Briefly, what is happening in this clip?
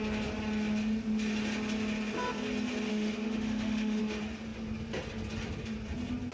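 Concrete-pouring machinery running at a construction site.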